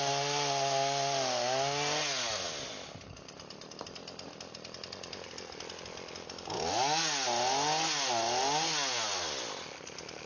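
Husqvarna 236 two-stroke chainsaw at full throttle in a cut through a log. The revs drop to idle about two seconds in. About six and a half seconds in it is blipped up and down three times in quick succession, then settles back to idle.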